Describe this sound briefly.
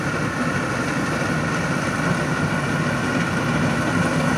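Rice combine harvester running steadily as it cuts and threshes rice, growing gradually louder as it comes closer.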